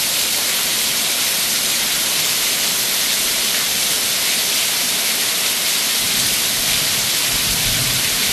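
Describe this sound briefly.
Thunderstorm downpour: heavy rain falling steadily and pouring off a screened pool-enclosure roof.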